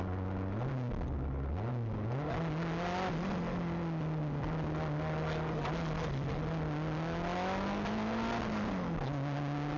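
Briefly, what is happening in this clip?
Rally car engine heard from inside the cockpit, driven hard on a stage: the revs dip and pick up early on through a corner.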